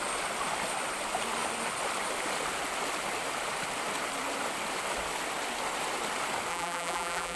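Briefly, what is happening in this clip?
Steady rush of a stream cascading over smooth rock slabs into a pool, an even running-water sound with no splashes.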